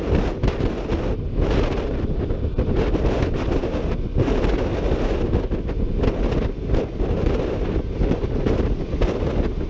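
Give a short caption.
Wind buffeting the microphone of a moving scooter: a loud, steady low rush that flutters with the airflow, masking the engine.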